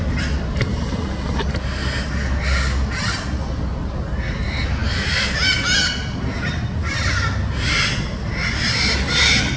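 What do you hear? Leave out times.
Maritaca parrots calling: harsh, rasping screeches in quick runs.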